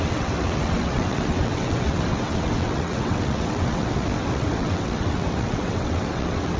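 Fast white water rushing steadily down a mill race channel, a constant even rush with no breaks.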